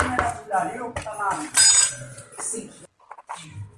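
A metal spoon knocking against a plastic mixing bowl: three quick sharp taps at the start, then a ringing clatter about two seconds in as the spoon is set down.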